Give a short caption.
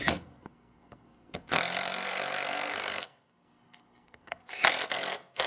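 Cordless drill-driver driving screws through a pine block into a timber strut.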